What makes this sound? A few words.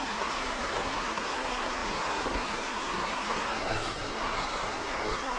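stream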